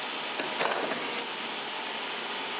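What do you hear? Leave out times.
Door frame roll forming machine running: a steady mechanical clatter from the forming rollers and drive, with a thin high whine over it and a few sharp metallic knocks here and there.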